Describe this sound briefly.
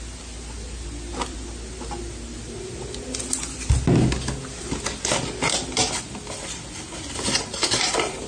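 Card stock being handled while a cube box is folded and glued: scattered rubbing, scraping and light tapping of paperboard under the hands.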